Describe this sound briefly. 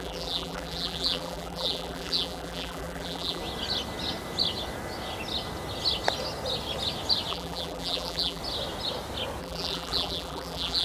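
Small songbirds chirping: rapid runs of short, high chirps repeating throughout, over faint background noise.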